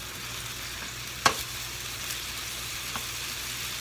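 Beef and onion simmering in a soy, sugar and mirin sauce in a frying pan, a steady sizzle, while a metal ladle stirs through it. One sharp clink of the ladle against the pan about one and a half seconds in, and a fainter one later.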